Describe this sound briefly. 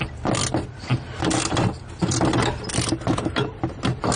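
A ratchet and socket clicking and scraping as a truck engine is turned over by hand from the alternator pulley nut, with irregular metallic clicks and rattles. The spark plugs are out and the engine is being turned to push water out of the cylinders and check that it spins all the way round without a bent rod.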